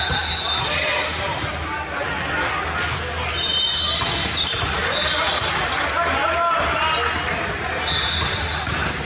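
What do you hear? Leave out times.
Echoing indoor sports-hall sound during volleyball play.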